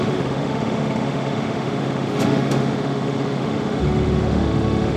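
Honda VFR800 motorcycle engine idling steadily. Two faint clicks come in the middle, and a deeper low hum joins about four seconds in.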